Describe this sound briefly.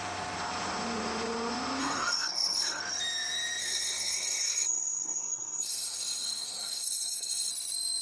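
Metal lathe drilling into a brass workpiece with a twist drill.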